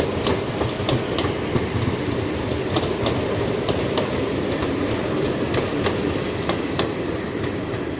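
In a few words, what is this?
train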